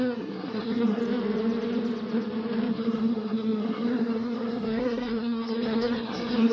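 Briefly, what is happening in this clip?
Many honeybees buzzing around their hive: a dense, steady hum that wavers slightly in pitch.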